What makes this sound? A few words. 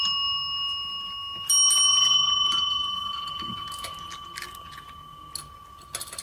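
service bell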